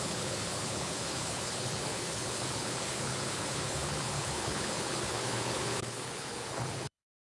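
Steam hissing steadily out of a street manhole cover. It drops a little about five and a half seconds in and cuts off abruptly about a second later.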